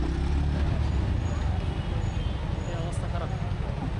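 Congested city street traffic: a steady mix of engines and road noise with a heavy low rumble, strongest in the first second, and voices of people around in the background.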